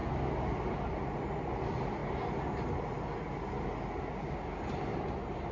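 Singapore MRT train running between stations, heard from inside the carriage: a steady rumble and hum of wheels on rail and traction motors, easing slightly toward the end.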